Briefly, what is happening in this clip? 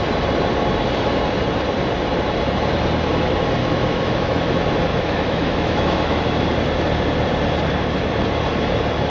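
Cessna 172's four-cylinder piston engine and propeller droning steadily with air noise, heard inside the cabin on final approach.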